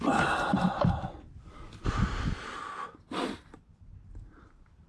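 Hands handling an ice-filled headlight pod: clicks, knocks and rustling in the first second, then a couple of short hissing sounds before it goes quiet.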